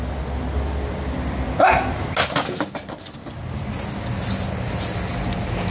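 A man's short shout, then about half a second later a single sharp crack as a Böker Magnum Blind Samurai sword blade strikes an upright pole target, followed by a few lighter knocks. The blade bites only partway into the target and does not cut clean through.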